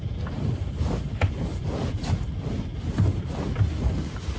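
Wind buffeting the microphone as a steady low rumble, with a few scattered knocks and clicks of handling on deck.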